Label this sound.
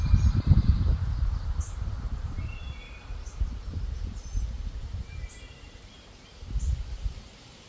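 bird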